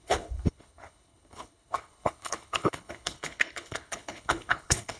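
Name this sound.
hand patting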